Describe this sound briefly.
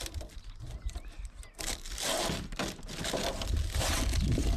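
Clear protective plastic film being peeled off a MaxxAir roof fan's plastic lid, crinkling and crackling.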